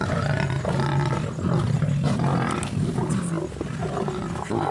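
A pride of lions growling and snarling as they fight over a carcass: a low continuous rumble with repeated harsh snarls, loudest about a second in and again near the end.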